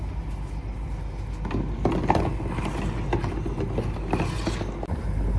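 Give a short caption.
Kitchen handling sounds.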